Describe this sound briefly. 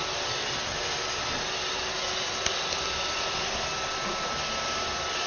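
Roomba robot vacuum running on a wooden floor.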